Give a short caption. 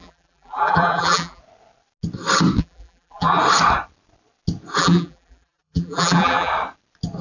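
A steel kitchen knife drawn again and again through a Smith's mini pull-through sharpener to hone a dull edge.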